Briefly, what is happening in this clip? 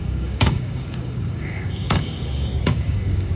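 Heavy knife chopping through a large catla fish onto a wooden log block.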